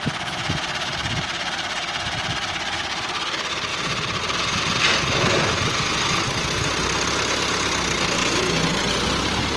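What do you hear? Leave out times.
Massey Ferguson 385 tractor's four-cylinder diesel engine running at idle.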